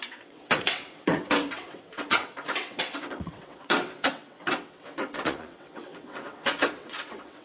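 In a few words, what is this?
power drill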